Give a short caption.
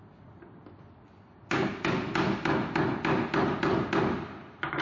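Sharp metal-on-metal impacts as a ball bearing is tapped onto the armature shaft of an electric polisher's motor: a few light taps.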